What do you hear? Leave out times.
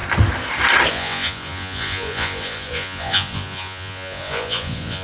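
A person quietly chewing a mouthful of chicken, beans and rice, with a few soft clicks.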